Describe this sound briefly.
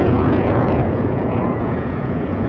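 Jet noise from a Blue Angels F/A-18 Super Hornet flying past.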